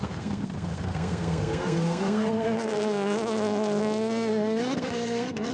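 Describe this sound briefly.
Rally car engines at high revs on a gravel stage, the pitch wavering as the throttle works.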